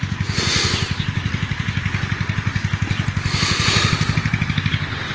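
A small engine running steadily, a low, even throb. A brief rush of hiss comes twice over it.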